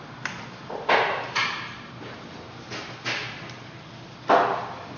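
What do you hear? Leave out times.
A handful of sharp knocks and clacks of hard parts and tools being handled in a car's engine bay.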